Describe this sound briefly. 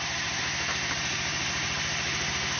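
Engine-driven band sawmill running steadily while a long timber plank is fed through the blade and ripped.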